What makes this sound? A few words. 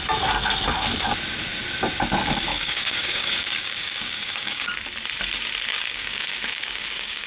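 frying pan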